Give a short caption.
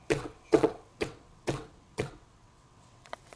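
Footsteps on a hard indoor floor.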